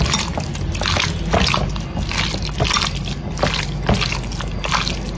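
Wet squelching of a bare hand squeezing and turning raw prawns through a thick spice paste in a glass bowl, a steady run of small irregular squishes and clicks.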